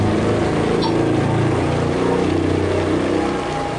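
A steady low hum that fades slightly toward the end, with a faint tick about a second in.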